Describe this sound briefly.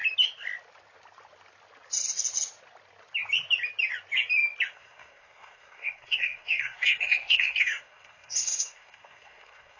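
Female Pekin robin (red-billed leiothrix) calling, a lure call for males.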